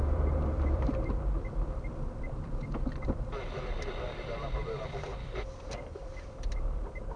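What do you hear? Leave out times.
Car engine and road rumble heard from inside the cabin while driving slowly through town.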